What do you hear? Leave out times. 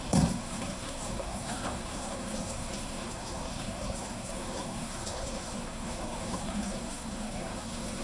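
Steady running water of aquarium filters, with a faint steady hum.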